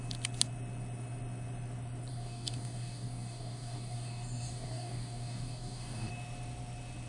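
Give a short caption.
Vending machines humming: a steady low electrical hum with a faint higher whine above it and a few soft clicks.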